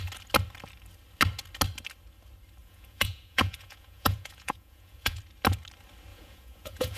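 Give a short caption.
Wood being chopped.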